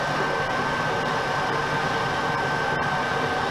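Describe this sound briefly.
Metal lathe running with a carbide-tipped boring bar cutting the center bore of an alloy wheel: a steady mechanical whirr with a steady high-pitched whine in it.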